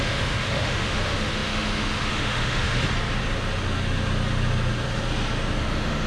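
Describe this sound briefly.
A Toyota Land Cruiser Prado 150's 2.7-litre four-cylinder petrol engine idling steadily, a low hum that swells and fades a little.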